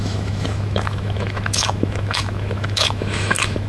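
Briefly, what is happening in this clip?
Close-up chewing of a mouthful of steak sandwich with rocket on grain bread: irregular soft crunches and mouth clicks.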